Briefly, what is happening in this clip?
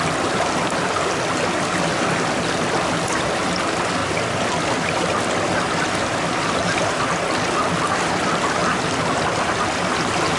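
Shallow stream running steadily over rocks, with a few small clicks and taps scattered through it.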